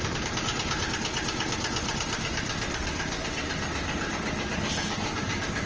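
A large engine running steadily with a rapid, even throb.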